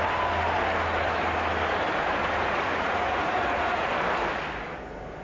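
Football stadium crowd cheering and applauding a goal, a steady roar of noise that fades away about four and a half seconds in.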